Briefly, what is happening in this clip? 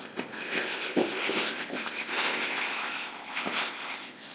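A pair of knit running shoes handled among their packing: scattered light knocks and taps.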